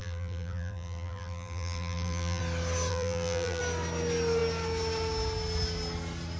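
Freewing F5 Tiger RC electric ducted-fan jet with a 12-blade fan flying past. It gives a multi-tone whine that rises in loudness and drops in pitch as it passes, loudest about two-thirds of the way through. The whine sounds sickly, like a hairdryer, which the owner puts down to the 12-blade fan not suiting the motor's KV.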